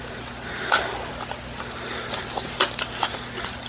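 Handling noise from night vision goggles and their strap head mount being turned over in the hands: a sharp click about a second in, another near three seconds, with fainter ticks and light rustling of the straps between.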